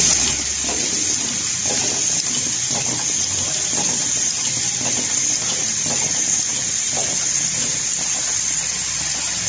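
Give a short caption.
Automatic pencil-sharpener assembly machine with vibratory bowl feeders running.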